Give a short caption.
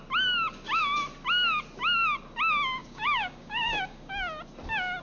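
Five-day-old Maltipoo puppies crying.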